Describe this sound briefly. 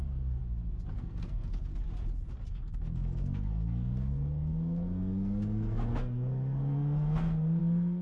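Opel Speedster's 2.2-litre 16-valve four-cylinder engine heard from inside the cabin while driving.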